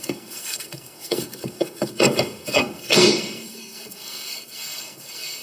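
Honda Civic rear brake drum being pushed onto the hub over new brake shoes: a run of metal clunks and scrapes, the loudest about three seconds in with a brief ring. Then the drum is turned by hand and the shoes scrape faintly against it, a light drag.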